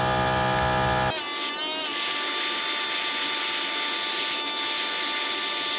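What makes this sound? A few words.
airbrush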